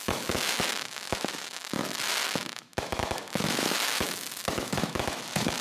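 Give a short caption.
Consumer aerial fireworks going off in a backyard show. A few separate bangs with short silent gaps come first.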